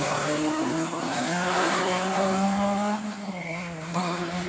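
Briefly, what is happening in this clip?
Rally car engines driven hard at speed, revving up and dropping back as the drivers change gear and lift.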